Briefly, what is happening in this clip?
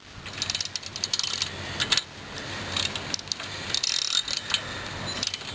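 Socket ratchet clicking in short runs as a spark plug is turned in a small engine's cylinder head, with light metal clinks of the tools.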